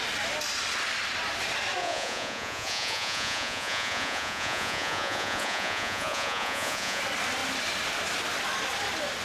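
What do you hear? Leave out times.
Ice hockey game play in a rink: skates scraping the ice and sticks and puck clacking, with repeated sharp hits and thuds and players' and spectators' voices.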